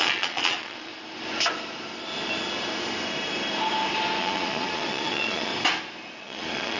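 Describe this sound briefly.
Steel wheel rim production machinery running.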